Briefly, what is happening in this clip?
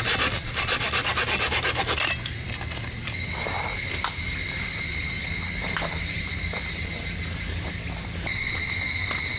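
Steady high-pitched chorus of night insects, such as crickets, with scattered clicks and bursts of crackling.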